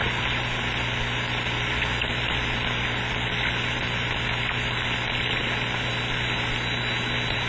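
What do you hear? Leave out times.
Static from an HF radio receiver tuned to 27.555 MHz on the 11-metre band with no station coming through: a steady hiss of band noise with scattered crackles and a low steady hum underneath.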